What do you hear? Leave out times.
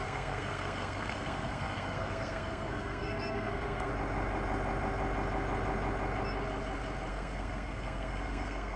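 The International VT365 V8 turbo-diesel of an IC CE200 school bus idling steadily.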